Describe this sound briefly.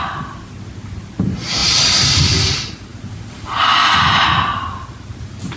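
A woman's deliberate exercise breathing.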